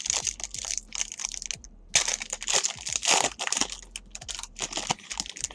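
Foil wrapper of a baseball-card pack being torn open and crinkled by hand: dense crackling in two spells, with a short pause a little over one and a half seconds in.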